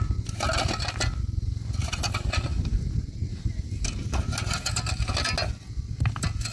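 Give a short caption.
A metal shovel scraping and digging into stony, gravelly ground in repeated irregular strokes, with stones clinking and knocking as they are moved, over a steady low rumble.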